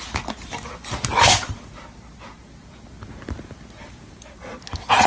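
A pit bull and a Labrador play-fighting, with two short, loud sounds from the dogs, one about a second in and one about four and a half seconds in, and quieter scuffling between.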